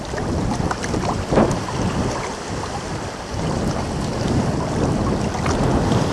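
Small wind-driven waves lapping and splashing against shoreline rocks, with wind buffeting the microphone.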